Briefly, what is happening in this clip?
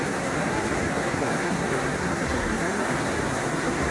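Waterfall water rushing and churning over a wide granite ledge in a steady, loud roar.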